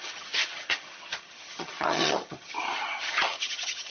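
Rustling and scattered knocks and clicks of a person moving about and handling things, with a louder rustle about two seconds in and a sharp click about a second later.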